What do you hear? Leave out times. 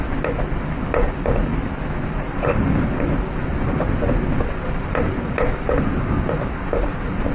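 About a dozen faint, irregular small clicks and taps from fiddling with the cotton wicking on a Geek Vape Griffin rebuildable tank's coil deck.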